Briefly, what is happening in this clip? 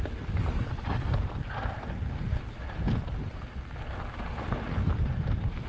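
Fezzari La Sal Peak mountain bike riding over rocky dirt singletrack: tyres rolling and crunching on loose rock, with scattered knocks and rattles from the bike. Heavy wind buffets the action camera's microphone.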